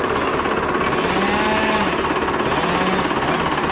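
Old Fendt tractor's diesel engine idling with a steady, even knock.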